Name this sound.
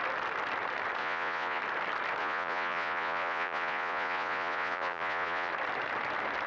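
audience applause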